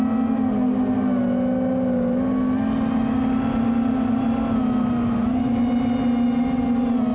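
Electric motor and propeller of a model aircraft heard from a camera on board: a loud, steady hum with a stack of higher tones, its pitch wavering gently up and down as the throttle and airspeed change.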